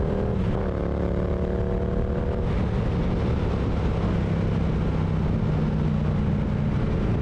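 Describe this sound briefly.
Triumph Speed Twin 1200's parallel-twin engine under way.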